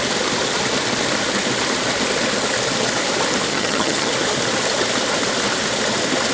Soundscapes > Nature
Rushing Water
Recorded near a flowing waterfall. Water churning can be heard very clearly and audibly. Recorded on the Samsung Galaxy Z Flip 3. No extra audio processing has been done, aside from any native audio processing done by the phone.
stream, field-recording, nature, water, river, phone-recording, waterfall